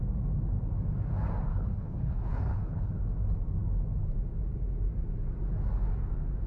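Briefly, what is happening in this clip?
Car driving along a road at steady speed: a continuous low rumble of engine, tyres and wind.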